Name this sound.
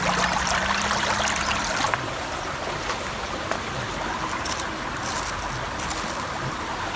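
stream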